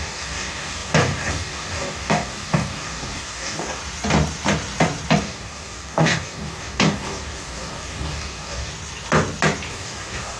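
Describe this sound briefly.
Ground meat and sliced hot dog frying with a steady sizzle in a nonstick pan, while a wooden spoon stirs and knocks against the pan at irregular intervals, dozens of times.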